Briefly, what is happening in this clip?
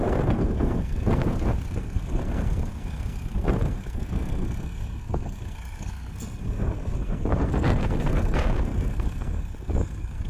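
Sonalika mini tractor's diesel engine running under load while pulling a nine-tine cultivator, its level swelling and dipping.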